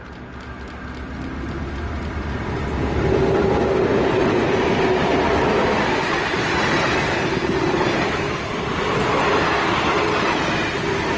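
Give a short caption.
Southern Aurora heritage train passing close by behind diesel locomotive S303 and two more diesels.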